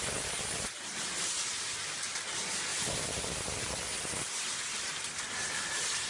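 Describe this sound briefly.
Machinery of a plastic strapping band production line running: a steady hiss.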